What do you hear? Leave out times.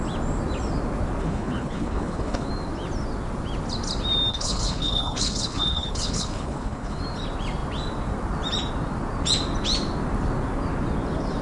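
Small songbirds chirping, with short high calls, quick falling notes and a couple of brief trills, over a steady background hiss.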